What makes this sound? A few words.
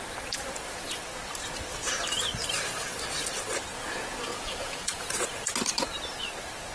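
eating utensils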